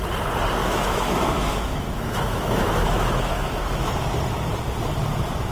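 Sea ambience of wind and small waves: a steady hiss that swells and eases every second or two.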